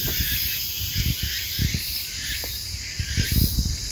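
A steady, high insect chorus in woodland, with soft rustles and low bumps of handling noise scattered through it.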